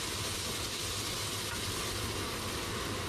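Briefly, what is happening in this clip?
Rice sautéing in a nonstick frying pan: a steady sizzle with a wooden spoon stirring and scraping the grains around the pan, making many small irregular clicks.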